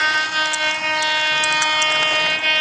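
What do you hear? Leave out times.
Small stones and brick pieces clattering and clinking against plastic toy dump trucks.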